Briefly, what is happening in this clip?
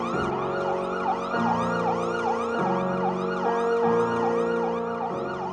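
Emergency vehicle siren yelping.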